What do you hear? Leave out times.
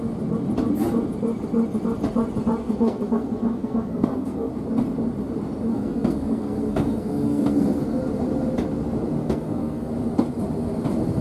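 Class 442 electric multiple unit standing at the platform with a steady hum.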